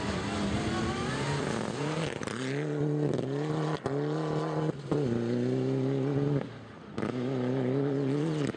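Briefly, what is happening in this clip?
Rally car engine at full throttle on a dirt stage, climbing in pitch through the gears again and again with a sudden drop at each shift, loud as the car passes close.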